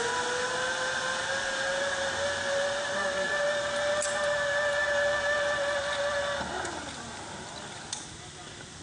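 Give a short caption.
Zipline trolley pulleys whining along the steel cable as a rider goes down the line.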